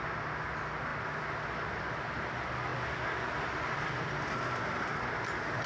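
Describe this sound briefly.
Rental-car shuttle bus driving at low speed, heard from inside the cabin: a steady engine hum and road noise, with a few light clicks and rattles.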